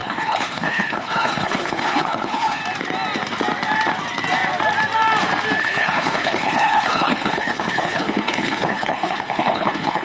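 Several voices shouting calls over one another, over rapid popping of paintball markers firing, with the popping densest near the end.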